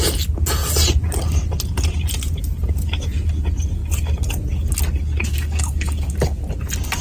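A person chewing a mouthful of chili cheese fries close to the microphone, with irregular small clicks and smacks of the mouth, over a steady low hum inside a car's cabin.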